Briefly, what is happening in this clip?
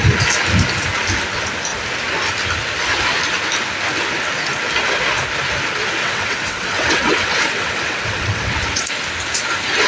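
Heavy rain falling steadily.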